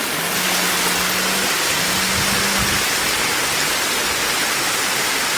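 Steady rushing hiss of shallow floodwater running across a road, with a low droning tone that breaks off and resumes every second or so.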